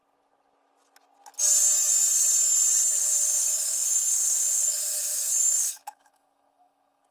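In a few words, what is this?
hair dryer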